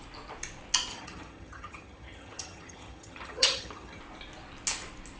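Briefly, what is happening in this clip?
Wet mouth sounds of someone eating rambutan flesh.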